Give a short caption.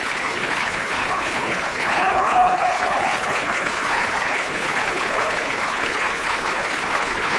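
Audience applauding steadily.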